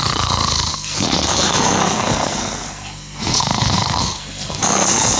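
People snoring in their sleep: a repeating cycle of loud, rough snores with short pauses between them.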